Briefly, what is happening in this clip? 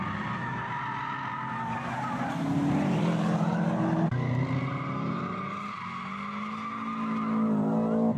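Subaru Impreza's flat-four engine revving hard through a track corner.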